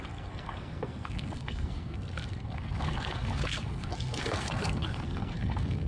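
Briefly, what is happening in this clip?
Wind buffeting the microphone over a choppy lake, with water slapping and splashing against a canoe hull.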